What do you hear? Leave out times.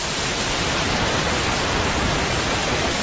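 Loud, steady hiss of static that masks everything else.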